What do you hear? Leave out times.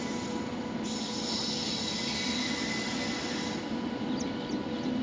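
Indian Railways passenger coach rolling through a junction yard, heard from its open door. The wheels rumble steadily on the rails.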